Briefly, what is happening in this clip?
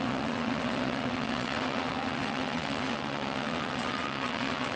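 Class 66 diesel-electric freight locomotive's two-stroke V12 engine running with a steady drone as it hauls a container train towards the listener.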